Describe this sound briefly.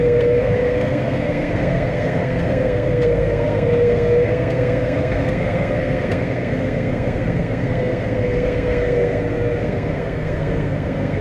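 Steyr 4130 Profi CVT tractor's diesel engine running steadily under load, heard from inside the cab.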